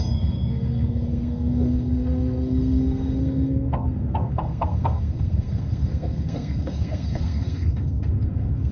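Steady wind and water noise aboard a moving pedal kayak. Over it, a faint held tone rises slightly for about four seconds, then a quick run of five short high notes comes about three and a half seconds in.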